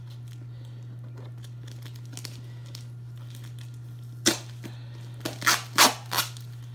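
Packing tape being ripped off a heavily taped package in short tearing pulls: one about halfway through, then a quick run of three or four near the end. A steady low hum runs underneath.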